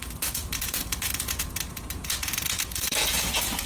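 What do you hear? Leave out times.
A few sharp clicks as chicken wings are handled in a wire rotisserie basket.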